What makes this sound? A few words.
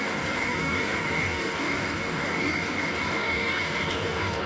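lathe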